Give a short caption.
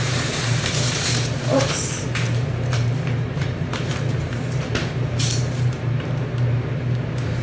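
Bathroom exhaust fan humming steadily under the rustle and tapping of styrofoam sheets and a crinkly plastic sheet being handled.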